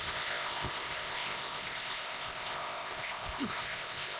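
Thin slices of raw green banana deep-frying in a wok of hot oil: a steady sizzle, with a light metal clink of the wire strainer near the end. The oil still bubbling hard means the chips are still giving off moisture; the sizzle settles down once they are crisp and done.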